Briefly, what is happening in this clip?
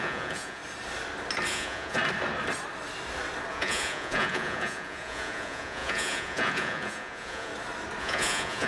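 1869 Otto & Langen atmospheric free-piston gas engine running. Its mechanism and clutch make a continuous clatter.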